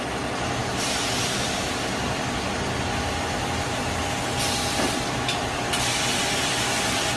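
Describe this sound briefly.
Semi-automatic paper-pulp egg tray moulding machine running.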